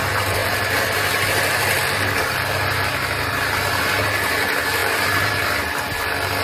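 Electric hand mixer running steadily, its twin metal beaters whisking a thick mango and milk mixture in a steel bowl.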